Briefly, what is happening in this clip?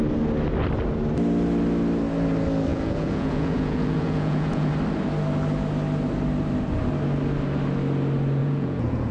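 A small aluminium boat's outboard motor running steadily under way. Its note holds a steady pitch and jumps to a different pitch a few times, where separate clips are cut together.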